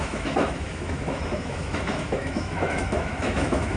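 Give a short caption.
Electric train running along its line, heard from the driver's cab: a steady rumble of wheels on rails, broken by irregular sharp clacks as the wheels pass rail joints.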